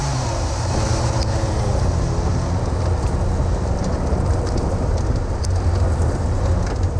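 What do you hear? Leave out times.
Ford Bronco driving hard on a gravel road, heard from under the body: loud tyre and road roar with scattered ticks of stones thrown up against the underside and mud flaps.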